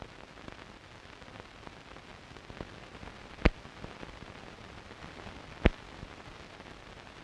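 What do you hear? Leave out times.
Steady hiss with five sharp clicks scattered through it: the empty soundtrack of a silent newsreel transfer, carrying only film and transfer noise.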